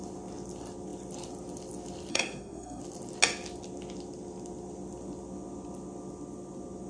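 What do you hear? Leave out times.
Steel knife and fork cutting into a sticky-rice dumpling on a ceramic plate: a few short clinks of cutlery on the plate.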